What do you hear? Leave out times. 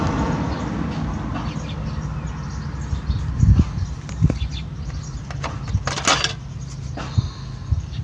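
Coloured pencil scratching and tapping on notebook paper in many short strokes.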